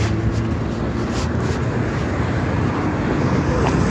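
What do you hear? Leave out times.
Street traffic at a road junction: a steady low rumble of vehicle engines and tyres.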